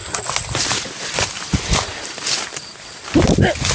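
Hurried running footsteps through dry leaves and grass: irregular crunches and knocks a few times a second, mixed with handling noise from a jolting handheld phone. A brief, loud voice sound comes about three and a half seconds in.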